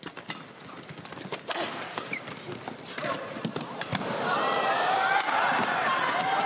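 Badminton rackets striking a shuttlecock in a fast rally: sharp cracks at uneven intervals, about a dozen in all. Shoes squeak on the court, and a crowd grows louder from about halfway through.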